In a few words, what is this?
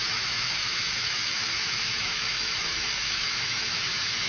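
bathtub tap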